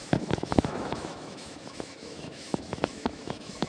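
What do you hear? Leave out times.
A chalkboard being wiped with a duster in quick, repeated scrubbing strokes, with small knocks of the duster against the board.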